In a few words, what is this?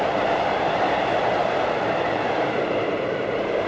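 wind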